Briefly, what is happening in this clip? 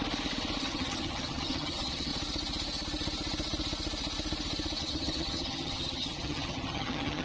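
Engine-driven circular table saw running steadily while ripping coconut trunk into boards.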